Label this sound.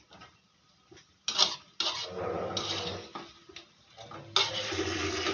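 wok spatula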